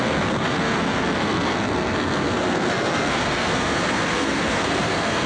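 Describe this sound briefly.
Steady rush of wind and road noise on a camera riding on a Ducati Scrambler motorcycle at highway speed, one unchanging roar with no engine note standing out.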